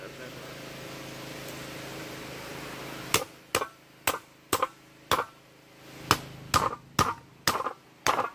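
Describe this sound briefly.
Knife chopping through a large fish onto a wooden cutting board.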